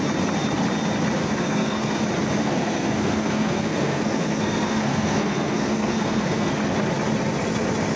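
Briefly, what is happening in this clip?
Automatic wet-wipe folding and packing machine running steadily: a loud, even mechanical noise with a low hum and a few faint, high, steady whines.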